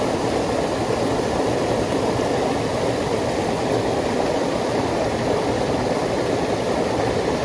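Mountain stream water rushing and splashing over rocks at a small cascade: a steady, even rush with no change.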